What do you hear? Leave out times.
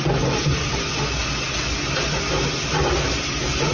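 Water running steadily from a tap into a sink.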